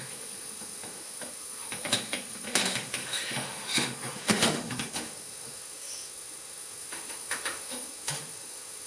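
Metal baking tray clattering and scraping as it is slid onto the rack of a countertop oven: a run of irregular knocks, the loudest about halfway through, then a few lighter knocks near the end.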